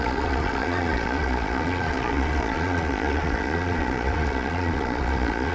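Chicken pieces deep-frying in a large wok of hot oil, the oil bubbling and sizzling steadily. A low hum pulses underneath.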